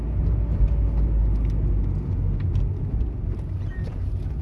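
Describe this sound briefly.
Car heard from inside the cabin.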